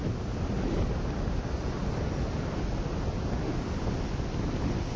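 Wind rushing and buffeting against a hang glider's wing-mounted microphone, a loud steady rumble, as the tandem glider comes in low over the beach to land.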